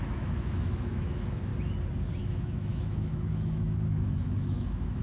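Steady low rumble like a distant engine, with a drone that grows stronger about two and a half seconds in, and a few faint high chirps of a bird.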